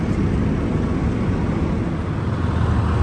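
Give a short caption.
Heavy diesel machinery running steadily.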